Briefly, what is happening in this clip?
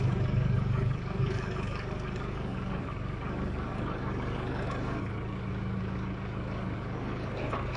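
Diesel engine of heavy farm equipment running, its pitch rising and falling as it works.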